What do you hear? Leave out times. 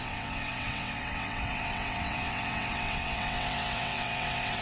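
Small engine running steadily, a buzzing drone whose pitch wavers slightly.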